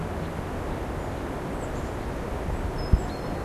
A small chinees windchime I recorded at a summer night